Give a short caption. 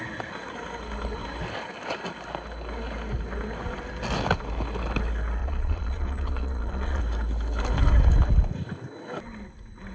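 Electric motor and gears of a Traxxas TRX-4 RC crawler with a brushed 550 motor, driving over rough ground with the pitch rising and falling as the throttle changes.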